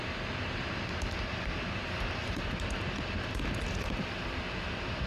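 Irregular computer keyboard and mouse clicks, typing a short label, over a steady background hiss.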